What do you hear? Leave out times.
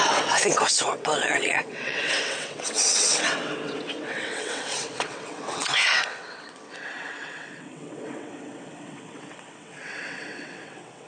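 A woman whispering in short breathy phrases, too soft for the words to be made out.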